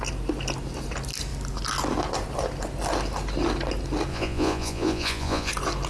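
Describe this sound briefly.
Close-miked eating of crispy fried chicken and rice by hand: crunching bites, chewing and wet mouth sounds as irregular short clicks and crackles, over a faint steady low hum.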